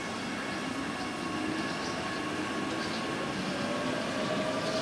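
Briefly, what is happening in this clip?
Queensland Rail electric multiple-unit train at a platform: a steady electrical whine of several high tones over a continuous rumble and hum.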